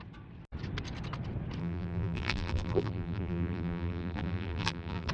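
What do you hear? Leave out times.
Light metallic clicks and clinks of aluminium solar-panel mounting rails, clamps and bolts being handled and fitted, scattered irregularly over a steady low outdoor rumble.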